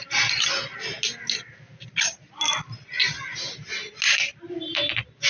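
Light metallic clinks and short scrapes as a motorcycle starter motor is pulled apart by hand, its end cover coming off the motor housing, in irregular bursts.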